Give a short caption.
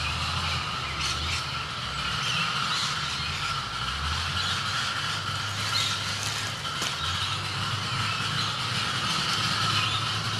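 Birds chirping and calling over a steady low rumble that slowly grows louder, as the miniature tramway train approaches along the track.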